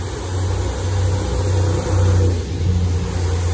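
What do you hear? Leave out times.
Class 158 diesel multiple unit's underfloor diesel engines working hard, the heavy exhaust thrash of a unit under full power.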